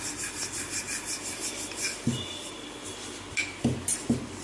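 Wooden rolling pin rolling a thin circle of maida dough on a granite countertop: a soft, rhythmic rubbing, with a few light knocks in the second half.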